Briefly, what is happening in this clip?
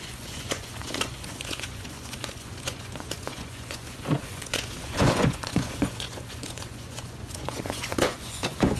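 Blocks of gym chalk (magnesium carbonate) being crushed and crumbled by hand over a bed of broken chalk pieces: dry, gritty crunching and crackling, with several louder crunches as pieces give way.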